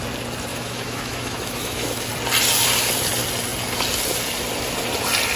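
Flour-dredged beef shanks frying in hot oil and butter in a Dutch oven: a steady sizzle that grows louder about two seconds in.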